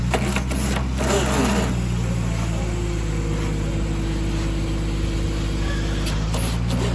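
Bulk feed truck's engine running steadily with a low hum, with a few clicks and knocks about a half to one and a half seconds in.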